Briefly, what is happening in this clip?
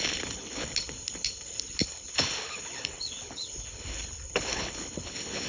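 Steady high-pitched drone of insects.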